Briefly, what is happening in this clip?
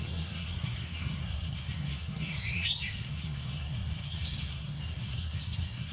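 Outdoor ambience of birds chirping: short high calls scattered throughout, over a steady low rumble.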